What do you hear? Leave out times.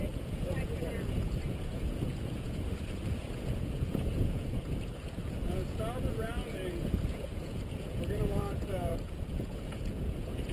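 Steady wind rumble on the microphone and water rushing along the hull of a sailboat under way, with faint voices now and then.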